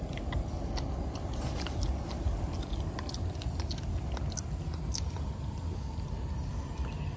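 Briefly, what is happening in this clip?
Scattered small, irregular clicks over a steady low rumble.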